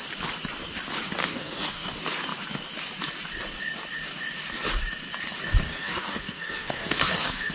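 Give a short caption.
Steady high-pitched drone of forest insects.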